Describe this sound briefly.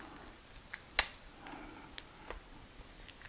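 Cooked lobster tail shell being cracked and pulled apart by hand: scattered sharp cracks and crunches of the shell, some coming in quick pairs.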